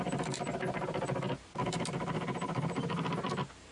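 Glue-testing rig running: its wooden gear wheel turns the threaded screw with a steady mechanical whir and fast clicking, loading a glued wood sample. The sound stops briefly about one and a half seconds in and again just before the end.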